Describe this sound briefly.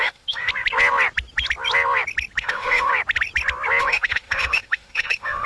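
Quail calling over and over.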